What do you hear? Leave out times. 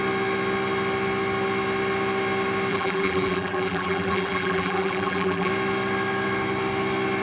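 Speedboat engine running steadily at speed, heard from on board.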